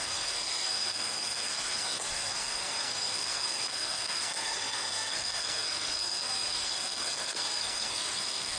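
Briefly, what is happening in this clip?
Steady high-pitched insect buzz throughout.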